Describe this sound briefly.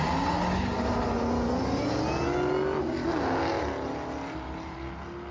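A drag-racing car's engine accelerating hard.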